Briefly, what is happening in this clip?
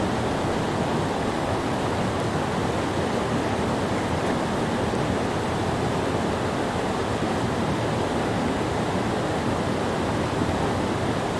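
Creek whitewater cascading over a low rock ledge in rapids: a steady, unbroken rush of water.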